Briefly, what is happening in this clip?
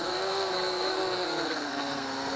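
FPV racing quadcopter's brushless motors and propellers buzzing in flight, heard from the camera on board.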